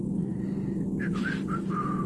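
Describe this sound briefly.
A steady low hum throughout.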